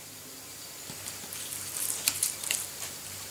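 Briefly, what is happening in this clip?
Knife and fish being handled on a plastic cutting board.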